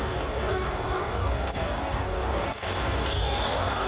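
Sports shoes squeaking on a badminton court floor in several short high squeals, with one sharp knock a little before the three-second mark, over a steady low hum of the hall.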